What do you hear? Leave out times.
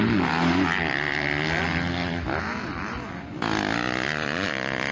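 Motocross dirt bike engines revving hard and backing off, the pitch climbing and dropping as riders work the throttle over jumps and through corners.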